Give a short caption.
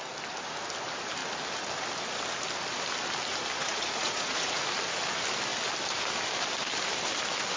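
Steady rain falling, with separate drops ticking through a dense hiss.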